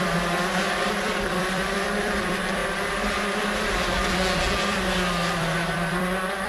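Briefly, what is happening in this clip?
Shifter kart's Honda CR125 two-stroke engine heard on board at racing speed. Its high buzzing note holds steady.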